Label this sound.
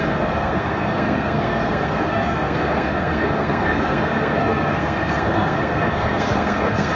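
room noise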